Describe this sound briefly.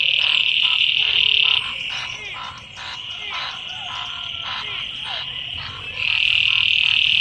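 A chorus of frogs calling.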